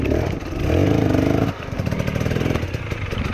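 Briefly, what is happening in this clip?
A 2017 Husqvarna TE 250 two-stroke enduro motorcycle engine revving up and down over and over as it is ridden down rough rocky ground. The throttle is blipped and chopped, with knocks and clatter from the bike hitting rocks.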